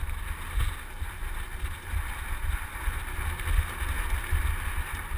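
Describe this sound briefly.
Wind buffeting the microphone of a camera riding on a mountain bike, a dense low rumble, with a steady hiss from the tyres rolling over the dirt trail.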